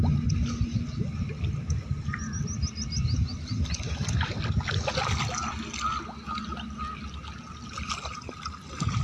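Pond water sloshing and splashing as desi magur (walking catfish) swirl and break the surface, over a steady low rumble on the microphone. A bird gives a quick run of high chirps about two seconds in.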